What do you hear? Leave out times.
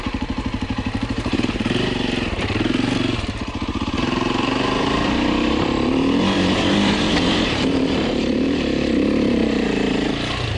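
Beta RR 450 four-stroke single-cylinder enduro dirt bike running under way, heard from the rider's seat. The revs climb and drop again and again as the throttle is worked.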